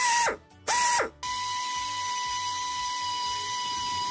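Power drill turning an end mill through a broken exhaust manifold stud in a 5.7 HEMI cylinder head. Two short trigger bursts that spin up and wind down, then a steady run at one speed from about one and a half seconds in.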